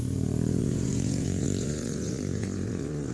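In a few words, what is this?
vehicle engine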